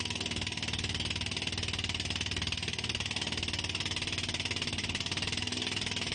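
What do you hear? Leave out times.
A motorboat's engine running steadily while towing a banana boat, under a strong, steady hiss of wind and churning wake.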